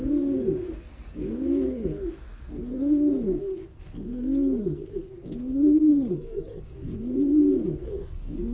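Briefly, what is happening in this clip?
Veleño pigeon cooing over and over.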